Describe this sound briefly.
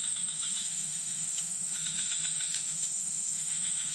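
Insects calling.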